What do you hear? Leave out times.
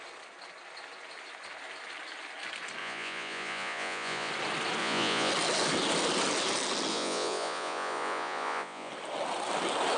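Gauge 1 live-steam model locomotive and its wagons running on garden track, the wheels clattering over the rails.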